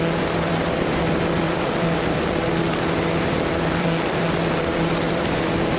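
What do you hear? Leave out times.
Motor and propeller of an RC model glider running steadily at flying power, heard from its onboard camera as a steady pitched drone over a rush of wind noise.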